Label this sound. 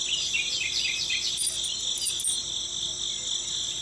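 engine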